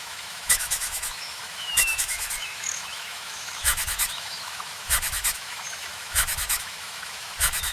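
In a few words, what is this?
breathing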